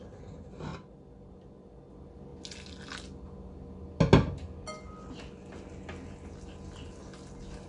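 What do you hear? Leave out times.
Dishes clinking and knocking.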